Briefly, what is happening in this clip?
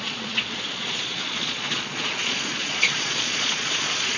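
Miniature horse trotting in harness and pulling a two-wheeled cart over gravel.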